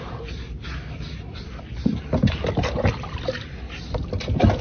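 Water sloshing and rubbing as a wet, soaped dog is scrubbed with a rubber brush in a plastic tub. It is fairly even at first, then turns to irregular splashes and knocks from about one and a half seconds in.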